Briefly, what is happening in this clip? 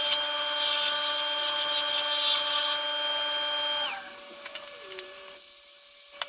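Wood lathe motor running with a steady whine while a hand-held turning tool cuts a curly maple spindle, the cuts coming as scraping bursts over the hum.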